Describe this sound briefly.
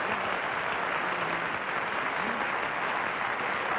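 Studio audience applauding steadily, heard on a muffled, narrow-band old television soundtrack.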